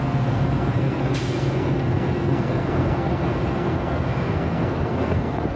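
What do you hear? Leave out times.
Metra commuter train's bilevel passenger cars rolling past at speed: a steady rumble of wheels on rails.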